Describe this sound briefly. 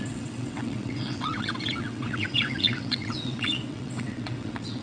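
Female budgerigar chattering and warbling.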